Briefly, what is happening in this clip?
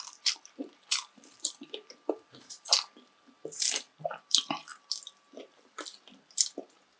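A person chewing crispy deep-fried pork close to the microphone.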